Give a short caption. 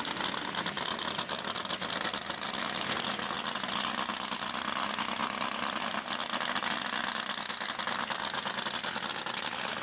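Engines of big lifted mud trucks revving hard.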